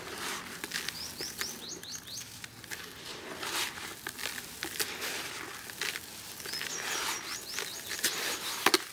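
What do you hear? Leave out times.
Dry, gritty cement-sand chunks crumbled by hand, crunching and crackling as they break, with loose sand pouring and pattering into a bucket.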